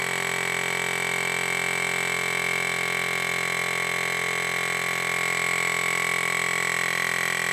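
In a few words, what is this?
air hammer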